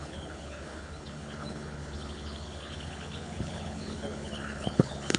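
Birds chirping outdoors, with a rapid trill in the middle, over a steady low hum. Near the end come a few sharp thuds close to the microphone: a football being kicked along the grass as a player dribbles past.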